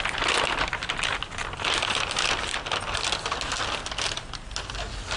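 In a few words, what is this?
paper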